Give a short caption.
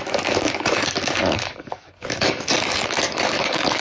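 Crinkly chip bag being pulled open, crackling and rustling in the hands.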